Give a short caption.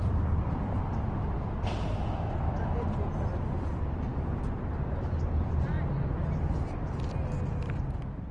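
Steady low rumble of nearby road traffic.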